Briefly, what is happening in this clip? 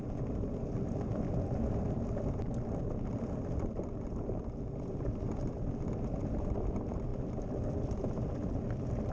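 Mountain bike riding over a loose gravel road: a steady low rumble of knobby tyres on stones mixed with wind on the microphone, with scattered faint clicks of gravel and bike rattle.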